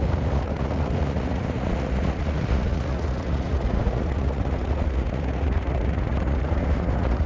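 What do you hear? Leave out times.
Steady road and wind noise of a car driving at speed, with wind buffeting the microphone.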